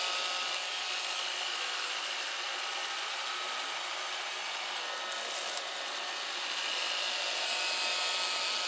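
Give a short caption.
iRobot Roomba robot vacuum running on carpet.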